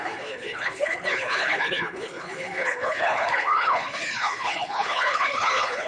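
A crowd of children and young women chattering and calling out over one another at play, with one high call standing out about three and a half seconds in.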